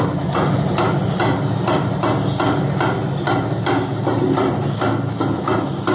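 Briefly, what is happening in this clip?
Jawa motorcycle's two-stroke single-cylinder engine idling steadily.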